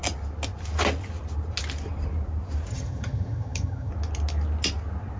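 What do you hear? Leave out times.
Pressure flaking the edge of a Flint Ridge flint point with a hand-held flaker.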